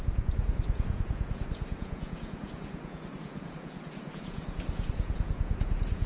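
Wind buffeting the microphone, a low fluttering rumble that eases off in the middle and picks up again.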